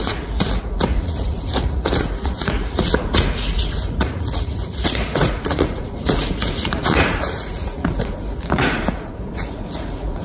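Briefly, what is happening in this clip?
Tarot cards being shuffled and handled by hand: a run of soft flicks and ticks.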